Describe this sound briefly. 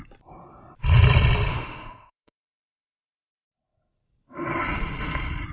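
Bear growling in a few rough bursts.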